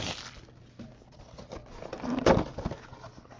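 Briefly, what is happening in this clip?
Hands unwrapping and opening boxes of 2014 Finest baseball cards: plastic wrap crinkling and tearing, cardboard boxes and card packs rustling, with irregular sharp clicks and snaps.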